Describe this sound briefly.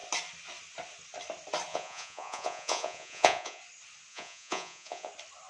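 Perforated steel spatula scraping and knocking against a metal kadai while stirring and mashing softened onions and tomatoes, in irregular short scrapes and taps.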